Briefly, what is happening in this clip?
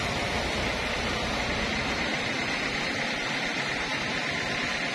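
Homemade band sawmill running steadily, its band blade sawing a mahogany beam into boards: an unbroken high whine over a steady hiss.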